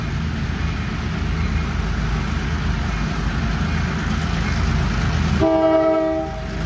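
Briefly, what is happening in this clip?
Four EMD MP15AC diesel switcher locomotives pulling a ballast train, their engine rumble growing steadily louder as they approach.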